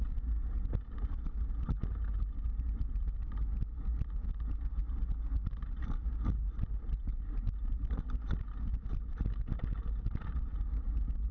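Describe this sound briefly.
Mountain bike riding fast over a rough dirt trail: a steady low rumble of tyre and wind noise on the microphone, broken by frequent small clicks and knocks as the bike rattles over roots and rocks.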